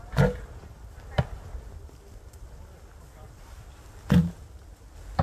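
Two shots from traditional bows, one about half a second in and one near the end: each a sharp snap of the bowstring on release, followed about a second later by a fainter knock as the arrow strikes the foam 3D target.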